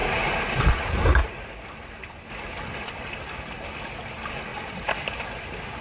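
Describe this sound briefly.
Sea water splashing and lapping beside an outrigger boat as a hooked swordfish struggles at the surface.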